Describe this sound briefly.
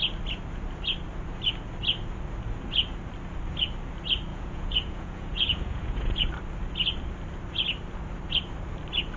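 House sparrow chirping.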